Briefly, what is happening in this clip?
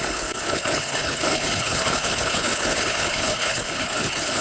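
Small metal lathe running and turning a wooden ring blank.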